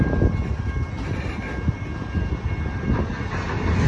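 Empty steel coal hopper cars of a freight train rolling slowly past: a steady low rumble with irregular knocks from the wheels and couplers.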